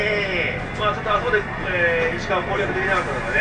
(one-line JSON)
{"title": "Osaka, Kitahamahigashi district, lunch bar - basaball game on tv", "date": "2013-03-30 17:00:00", "latitude": "34.69", "longitude": "135.51", "altitude": "19", "timezone": "Asia/Tokyo"}